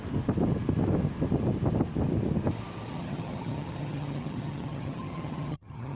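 Wind buffeting the microphone over city street traffic noise for the first couple of seconds. After an abrupt cut a quieter, steady traffic hum follows, and a brief dropout comes just before the end.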